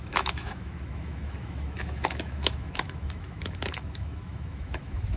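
Thin plastic water bottle crackling and clicking several times as it is handled and pressed down over a cutting in potting soil, over a low steady rumble.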